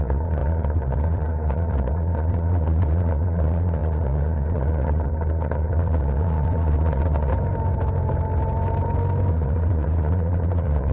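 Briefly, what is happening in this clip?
ATV engine running at steady riding speed, loud and close, with a slowly wavering whine over a heavy low rumble.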